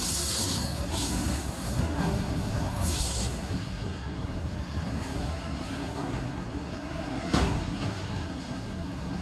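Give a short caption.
Freight train cars rolling past on steel wheels in a steady rumble.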